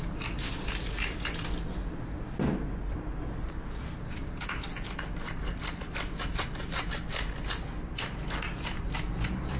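Hand-twisted salt and pepper grinders grinding over food: a dry crunching with many quick sharp clicks. A single sharp knock about two and a half seconds in.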